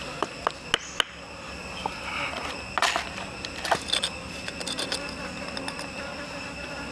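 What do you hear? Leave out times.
Wooden pestle pounding peppercorns in a stone mortar.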